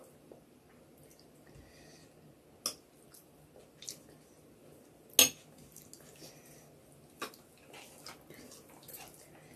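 Sharp clinks of tableware, a spoon against a glass curry bowl and a plate, three of them, the loudest about halfway. Between them are soft wet squishing sounds of fingers mixing rice with egg curry.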